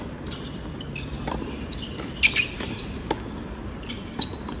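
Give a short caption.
Scattered knocks and short, high squeaks at an indoor sports competition, over a steady low rumble of the hall.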